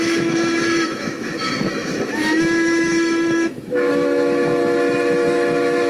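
Train horn blowing over the steady running noise of a moving train: one blast ends about half a second in, a short blast follows, and a longer blast of several notes together starts about three and a half seconds in and is still sounding at the end.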